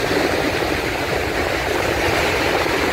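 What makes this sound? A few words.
surf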